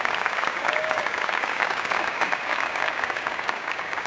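A large arena audience applauding: dense, sustained clapping that begins to ease near the end.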